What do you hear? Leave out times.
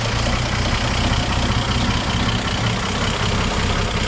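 Gray Marine 140 flathead six-cylinder marine engine started with the key.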